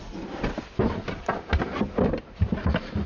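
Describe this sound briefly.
An animal calling at night.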